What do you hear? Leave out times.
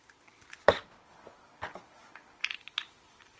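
Handling clicks and knocks from a plastic e-liquid dropper bottle being capped and a vape mod's metal atomizer top being refitted.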